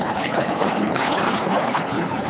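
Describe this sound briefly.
Sea water sloshing and splashing along the side of a kayak: a steady rush of water with small splashes.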